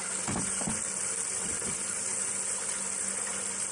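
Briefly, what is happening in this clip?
A boat motor hums steadily while water laps against the hull. A few sharp knocks come through.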